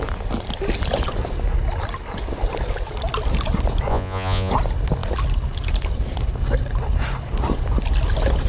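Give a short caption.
Water sloshing and splashing as golden retrievers wade through a shallow river.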